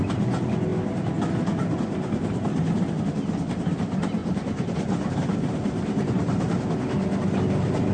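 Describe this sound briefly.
Railway train running along the track: a steady rumble with frequent scattered clicks and knocks over it.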